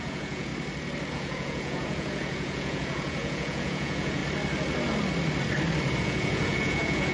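A steady low mechanical hum with a fast, even flutter, like a motor or engine running, growing slightly louder. A faint falling tone sounds about four and a half seconds in, and a thin high tone comes in near the end.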